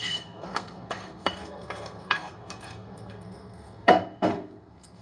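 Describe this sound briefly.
Metal spatula scraping and clinking against the inside of a metal pot while mixing cooked rice, a run of irregular scrapes and knocks.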